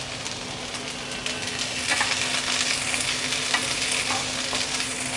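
Peas, carrots and French beans sizzling in shallow oil in a frying pan, the peas still frozen, while a wooden spatula stirs them with short scrapes against the pan. The sizzle grows a little louder about two seconds in.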